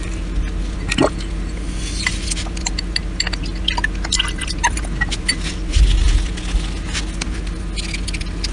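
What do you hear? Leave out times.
Scattered light clicks and taps of a clear plastic fountain-pen barrel being handled and rinsed in a plastic cup of water.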